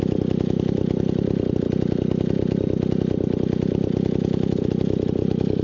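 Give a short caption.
Alpinia 120 Pro two-stroke chainsaw engine idling steadily.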